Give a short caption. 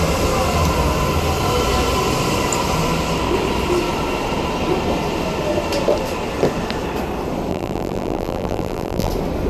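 Tokyu 5080 series subway train braking into a station, heard from inside the car: the inverter motor tones slide down in pitch over the rumble of wheels on rail.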